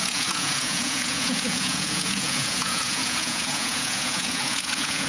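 Steady whir and rattle of running LEGO Technic Great Ball Contraption modules (motor-driven wheel and screw lifts moving small plastic balls), over a murmur of voices in the hall.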